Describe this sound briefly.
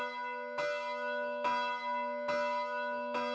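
Two bronze church bells swinging and ringing together, the larger 2004 Feniks Žalec bell on B and the smaller 1929 Luigi Magni bell on D. They strike in an even, rapid rhythm, their tones overlapping and humming on between strokes.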